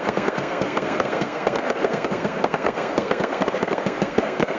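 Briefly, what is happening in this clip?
Signature Show compound fireworks cake firing its 216 shots in a fan: rapid, continuous volleys of shots.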